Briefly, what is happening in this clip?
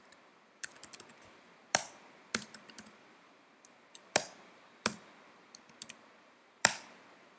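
Typing on a computer keyboard: irregular light key clicks.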